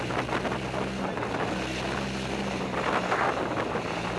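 Gas-engine E-Z-GO golf cart running along a rough dirt trail, its engine note stepping slightly up and down as the throttle changes, with wind buffeting the microphone.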